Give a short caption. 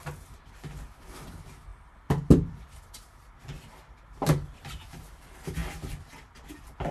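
Cardboard card box and its foam insert being handled: a few sharp knocks and rustles.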